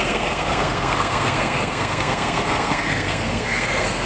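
Road traffic: a bus and cars passing, with a steady, loud low engine rumble.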